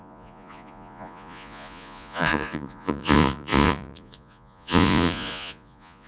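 Cordless impact driver driving a screw through steel roof flashing: three short bursts, then one longer burst of about a second.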